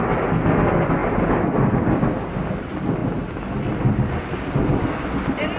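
Heavy typhoon rain pouring down loudly and steadily.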